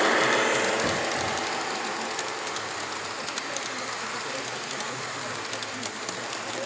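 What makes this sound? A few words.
model train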